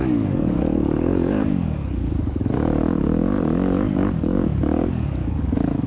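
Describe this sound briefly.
Enduro dirt bike engine revving hard.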